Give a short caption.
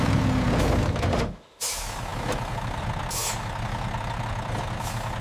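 Heavy truck's diesel engine.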